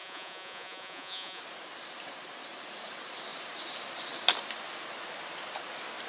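Steady rushing of a fast, swollen river, with a songbird giving a falling call about a second in and a short run of chirps in the middle. A single sharp click, the loudest sound, comes just after the chirps, with a fainter one about a second later.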